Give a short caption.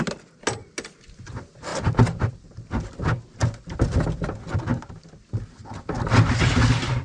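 Water splashing and sloshing in several loud bursts as a landing net is dipped and worked in the water beside a metal boat, with sharp knocks and clatter on the hull between them.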